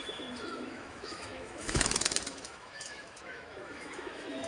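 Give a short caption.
Domestic pigeons cooing over and over in low, wavering calls.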